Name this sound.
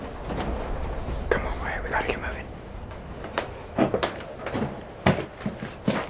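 whispering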